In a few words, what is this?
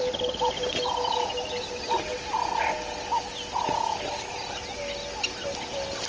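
frogs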